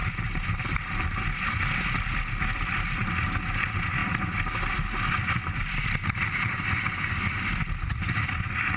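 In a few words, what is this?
wind noise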